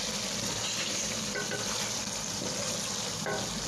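Egg and potato curry masala sizzling in a metal pan as a wooden spatula stirs it, with a few light knocks of the spatula against the pan, the loudest about three and a half seconds in.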